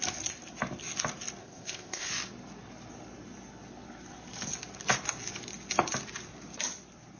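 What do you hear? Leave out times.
Table knife slicing through a round of baked cornbread: short crackly bursts of crumbly crunching and scraping with each cut, in several separate spells with pauses between.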